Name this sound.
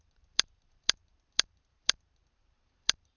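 computer click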